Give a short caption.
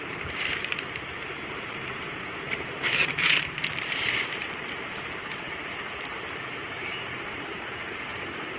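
Steady background hiss.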